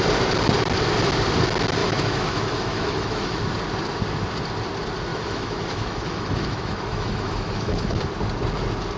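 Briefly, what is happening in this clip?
2010 Ford Flex's twin-turbo EcoBoost V6, heard from inside the cabin, accelerating.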